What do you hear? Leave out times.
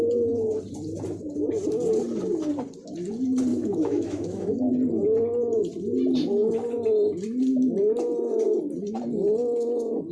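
Racing pigeon cooing: a steady run of repeated rising-and-falling coos.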